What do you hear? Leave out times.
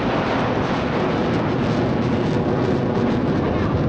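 Formation of fighter jets flying low overhead.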